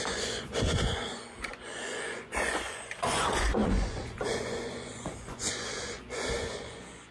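A man's breathing: a series of audible breaths at uneven intervals, the loudest about three and a half seconds in.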